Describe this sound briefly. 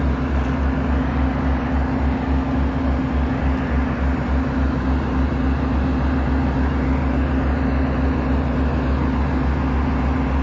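An engine running steadily at an even speed, a low drone with a constant hum.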